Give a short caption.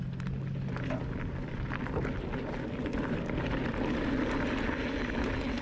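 Mountain bike rolling downhill on a gravel and dirt trail: rushing wind on the handlebar camera and tyre noise on loose dirt, with a steady humming buzz under it and scattered small rattles and ticks.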